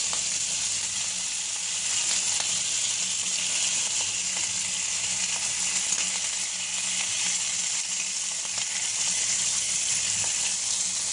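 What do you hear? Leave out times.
Bacon grease sizzling steadily with small crackles in the hot frying pan left on the stove burner, over a low steady hum.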